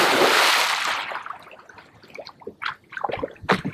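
A person's big splash into a lake, the churning water loud at first and dying away over about a second and a half, followed by a few short, smaller splashes near the end as he comes up and moves in the water.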